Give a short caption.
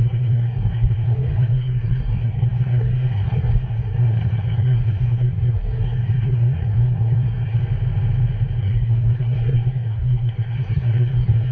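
Steady road noise of a car cruising at highway speed, heard from inside the cabin: a constant low hum of engine and tyres with a fainter hiss above it.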